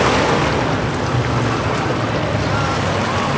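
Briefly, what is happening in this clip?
Wind buffeting the microphone by the water, over a steady low hum.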